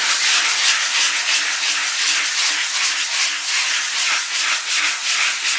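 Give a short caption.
A folded piece of sandpaper rubbed by hand over a dried, painted paper illustration page.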